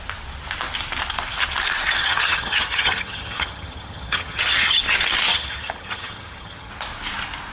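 Small steel open-end wrenches from a motorcycle's mini tool kit clinking and rattling against each other as they are handled in their vinyl pouch, with the pouch rustling. The clinks come in two bursts, about two seconds in and again about five seconds in.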